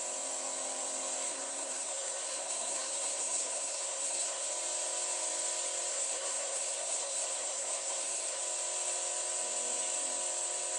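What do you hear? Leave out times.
A Toyota pickup's petrol engine running steadily during a carbon-cleaner engine flush, with a steady high hiss over a constant whine.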